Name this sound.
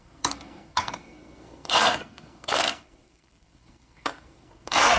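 cordless power tool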